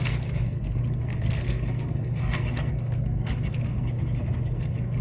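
Hands handling a pocket watch and its card backing: a sharp click at the very start, then faint scattered small clicks and rustles as the case is fiddled with, over a steady low hum.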